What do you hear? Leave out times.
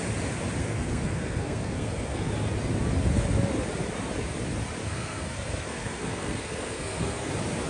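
Ocean surf breaking and washing up the shore in a steady rush, with wind rumbling on the microphone.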